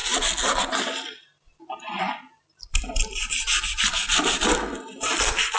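A kitchen knife sawing through a toasted sandwich on a plastic cutting board: rasping strokes through the crisp toast, in three bouts, with a pause of about two seconds after the first and the longest bout from about three to five seconds in.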